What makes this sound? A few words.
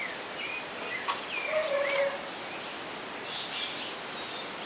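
ambience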